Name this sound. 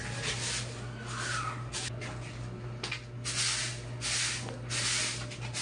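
broom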